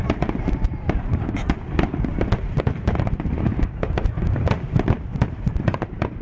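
Aerial fireworks shells bursting in a dense barrage: several sharp bangs a second, overlapping, over a continuous deep rumble.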